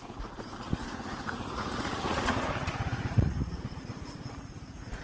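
A motor vehicle passing, its engine hum swelling to a peak around the middle and then fading, over footsteps on the trail.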